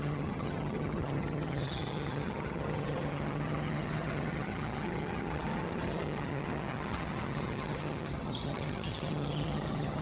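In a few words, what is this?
go-kart engine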